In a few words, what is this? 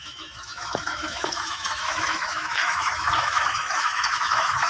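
hair clipper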